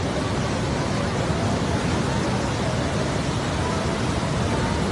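A mountain river in heavy flood rushing past: a loud, steady rush of churning floodwater.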